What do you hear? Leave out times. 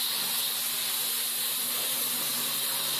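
Pressure-washer lance at a self-service car wash spraying a car body: a steady hiss of the high-pressure water jet, with a steady low hum underneath.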